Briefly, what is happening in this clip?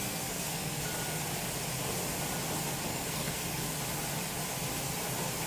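Automatic 1 ml syringe assembly machine and its parts conveyor running: a steady, unbroken mechanical noise.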